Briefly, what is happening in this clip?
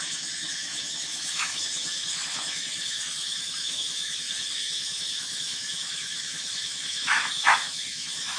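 Steady outdoor insect chorus, a continuous high buzzing hiss, broken by a few brief sharp squeaks.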